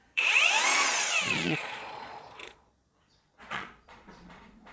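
Brushless motor head of a Molar CGT20750 cordless grass trimmer, run with no blade fitted on its 20 V battery. About half a second in it starts with a sudden whine as it spins up, then winds down over the next two seconds.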